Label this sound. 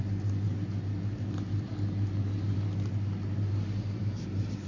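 hum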